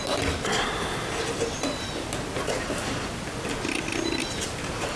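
Light clicks and taps of small wooden kit pieces being handled as a wheel and spacer ring are pushed onto a dowel axle, with a couple of sharper clicks in the first half second and scattered soft taps after.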